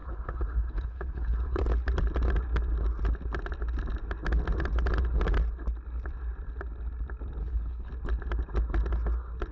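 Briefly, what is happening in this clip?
Mountain bike descending a rocky trail, heard through a handlebar-mounted action camera: a heavy rumble of wind and vibration on the microphone with a constant clatter of tyres, chain and frame over stones.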